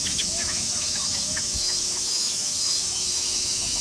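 Steady high-pitched drone of insects in the background, with a few faint short calls over it.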